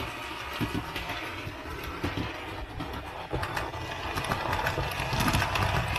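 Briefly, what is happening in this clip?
Model railway train running past on the layout.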